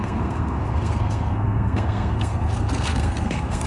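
A steady low rumble on the microphone, with a few faint clicks and taps of a person climbing a steep metal ladder with grated steps.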